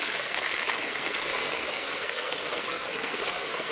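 A stream feeding the lake, its water running in a steady, even rush.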